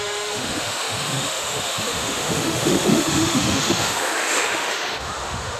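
Sea surf washing in over a shallow beach, a steady rushing hiss that swells about two and a half seconds in and eases off a couple of seconds later, with wind buffeting the microphone.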